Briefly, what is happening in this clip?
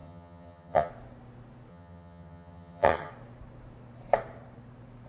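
Knife slicing down through a red onion onto a plastic cutting board.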